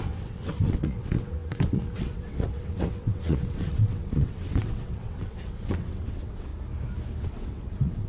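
A wet puppy pawing and digging at a padded fabric dog bed: irregular scuffs and soft thumps, in bursts about a second in, around four seconds in, and again near the end.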